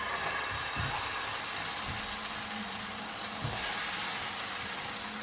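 Crepe batter sizzling in a hot oiled frying pan as it is ladled in and spread thin, the hiss starting just after the pour begins and slowly easing. A few soft, low knocks come through it.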